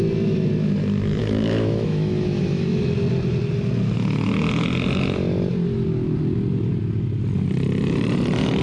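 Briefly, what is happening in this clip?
Single-cylinder four-stroke pit bike engine heard on board while racing, its pitch climbing as the rider accelerates and dropping sharply each time he shuts the throttle or shifts for the next corner, several times over.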